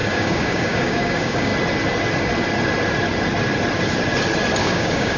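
Steady hum of an ET2M electric multiple unit standing with its onboard equipment running, heard inside the passenger car, with a thin high whine over it. A few faint clicks come about four and a half seconds in.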